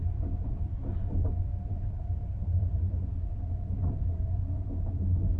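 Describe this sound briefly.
Passenger train carriage in motion, heard from inside: a steady low rumble from the wheels and running gear, with scattered clicks and knocks and a faint steady hum above it.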